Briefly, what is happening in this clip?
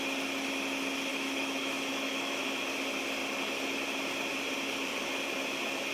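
Electric blender motor starting up and running at a steady pitch, churning a thick strawberry-and-milk smoothie.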